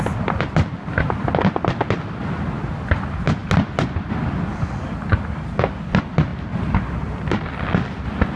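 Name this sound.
fireworks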